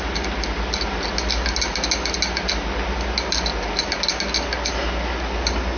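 Quick, light clinks and ticks as hands roll and toss kofta balls in a bowl of cornflour. They come in irregular clusters and die away about five seconds in, over a steady low hum.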